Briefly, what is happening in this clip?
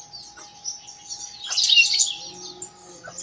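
Euphonia (gaturamo) singing.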